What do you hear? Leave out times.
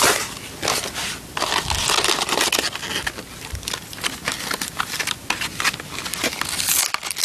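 Gift wrapping being crinkled and torn by hand as a present is unwrapped: irregular rustles and crackles.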